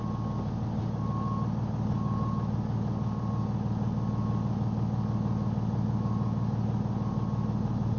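Box truck's engine running with a steady hum as its reverse alarm beeps about once a second, heard faintly from inside the cab.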